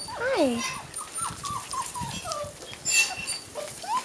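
Puppies whining and whimpering: a long falling whine, then a quick run of short high cries and another falling whine, with a brief scuffling noise about three seconds in.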